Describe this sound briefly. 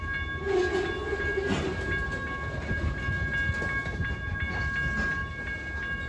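Freight train of covered hopper cars rolling past at a grade crossing: a continuous low rumble of wheels on rail.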